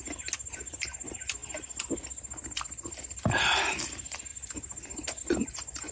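Close-up eating sounds: wet chewing and lip-smacking clicks from people eating crispy fried chicken. About three seconds in there is one sharp knock, followed by a short noisy rustle.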